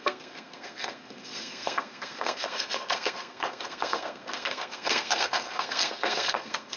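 Stiff drafting vellum pieces rustling, crinkling and ticking against each other as they are bent and slotted together by hand, in irregular scratchy bursts.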